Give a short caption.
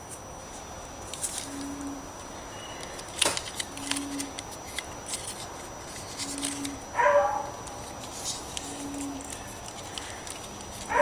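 Wiring harness and plastic connectors crackling and clicking as they are handled and moved.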